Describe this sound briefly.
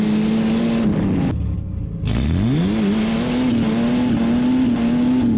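Ford AU Falcon drift car's engine and exhaust accelerating on the road, the revs climbing and dropping at each gear change, over steady road noise.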